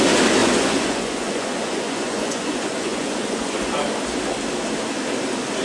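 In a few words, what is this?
aquarium filter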